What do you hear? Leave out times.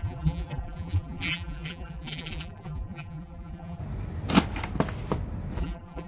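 A taped cardboard parcel being handled and cut open with a snap-off utility knife: scattered clicks, scrapes and crackling of cardboard, packing tape and plastic wrap.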